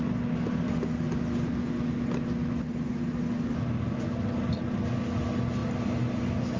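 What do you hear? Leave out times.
Steady mechanical hum.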